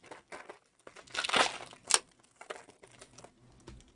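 Wrappers of Prizm football card packs crinkling and tearing as the packs are handled and torn open by hand. The crackles come in short scattered bursts, loudest about one and a half seconds in, with a sharp snap just after.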